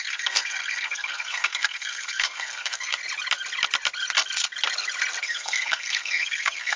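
A stapler and a pin nailer driving staples and pins into a plywood cabinet carcass, giving a quick, irregular series of sharp snaps.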